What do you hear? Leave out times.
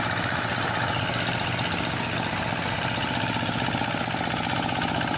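Two-wheel hand tractor's single-cylinder diesel engine running steadily under load as it plows a flooded rice paddy on steel cage wheels.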